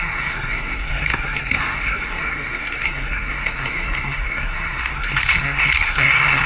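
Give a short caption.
Mountain bike rolling fast downhill, heard from a helmet camera: tyre rumble and wind noise, with a few sharp clicks and knocks from the bike.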